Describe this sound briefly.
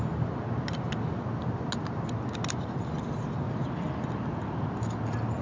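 Thin metal plates of a Bushbox Micro Pocket folding wood stove clicking and clinking as they are handled and slotted together.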